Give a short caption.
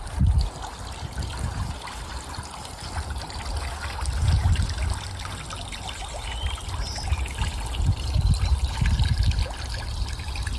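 Steady trickle of running water.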